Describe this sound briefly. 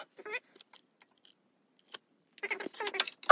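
Boxford BUD lathe running while turning a brass bar down in diameter: a steady mechanical whine made of many fixed tones.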